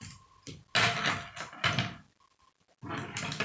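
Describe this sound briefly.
Plastic K'nex pieces clicking and rattling as a model car is handled and snapped together, with knocks of plastic set down on a wooden tabletop.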